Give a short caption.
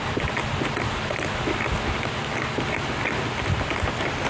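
Hand nut driver turning a small nut inside a plastic siren housing.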